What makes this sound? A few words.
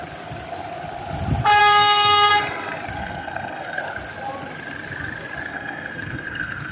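boat horn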